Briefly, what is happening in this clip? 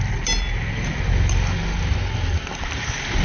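Steel ladle stirring thick frying masala in an aluminium kadai, scraping and clicking against the pan.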